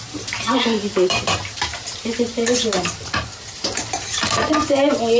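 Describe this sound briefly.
Battered pumpkin-flower fritters sizzling softly as they fry in oil in a steel pan.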